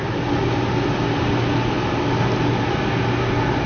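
Steady mechanical hum of a running Southern Pride commercial smoker, an even drone with a low tone.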